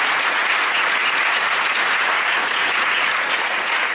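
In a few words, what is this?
crowd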